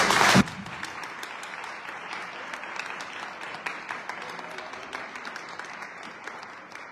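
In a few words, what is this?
applause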